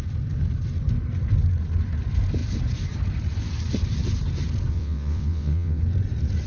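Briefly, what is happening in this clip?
Steady low rumble of a car's road and engine noise, heard from inside the cabin while driving on a dirt road.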